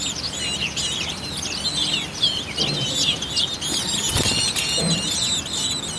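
Woodchat shrike nestlings begging at the nest: a fast, continuous faint chatter of thin, high notes that rise and fall. One sharp knock comes about four seconds in.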